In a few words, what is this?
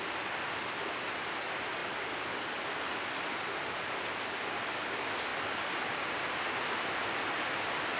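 hiss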